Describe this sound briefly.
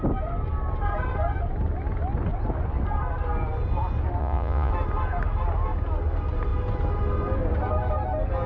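Two-tone emergency sirens sounding in steadily alternating notes over a constant rumble of wind on the microphone.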